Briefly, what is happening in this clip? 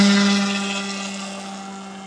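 Electric three-phase motor of a large radio-controlled model plane spinning up its 18-inch propeller.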